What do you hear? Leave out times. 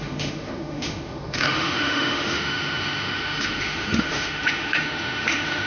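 A few light clicks and taps.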